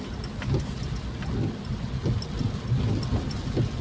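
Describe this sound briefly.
Riding in a vehicle through rain, heard from inside: a steady low road-and-engine rumble with scattered taps and knocks.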